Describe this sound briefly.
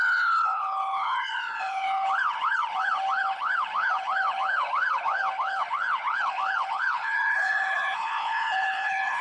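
Several fire engine sirens sounding together, their slow wails, fast yelps and two-note high-low tones overlapping.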